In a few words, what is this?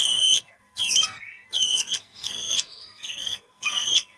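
budgerigar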